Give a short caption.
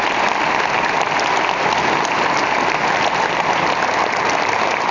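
A brief hush after the final chord.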